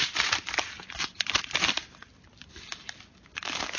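Small plastic zip-lock bags of diamond painting drills crinkling and clicking as they are picked up and handled, busiest in the first two seconds and again near the end.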